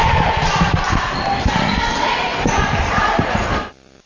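Gymnasium crowd chatter with a basketball bouncing a few times at uneven intervals on the hardwood court. The sound cuts off suddenly just before the end.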